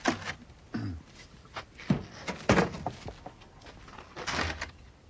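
A wooden domestic ice box being handled, with a series of knocks and thunks as its lid is worked and a block of ice is put into the lined top compartment. The loudest thud comes about two and a half seconds in.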